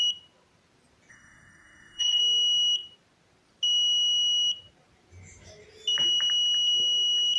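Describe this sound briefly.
Buzzer of a homemade PDK4 gold locator beeping in a steady high tone.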